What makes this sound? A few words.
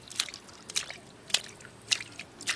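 hand in mud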